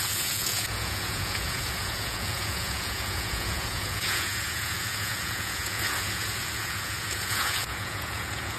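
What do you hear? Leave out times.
Chicken pieces with onion frying in hot desi ghee in a pan.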